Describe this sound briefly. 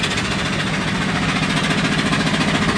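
Bumsted & Chandler vertical twin-cylinder steam engine and its Johnson & Phillips dynamo running steadily with a fast, even beat. The engine is short of steam: its small wood-fired boiler's fire isn't hot enough to keep up with it.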